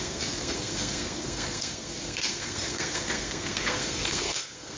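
Disposable gloves crinkling and snapping as they are pulled onto the hands: a few short, sharp crackles over a steady background hiss, the sharpest snap about four and a half seconds in.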